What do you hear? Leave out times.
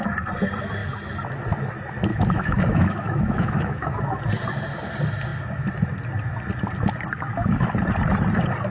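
Underwater sound picked up by a camera in the water: muffled water movement and gurgling.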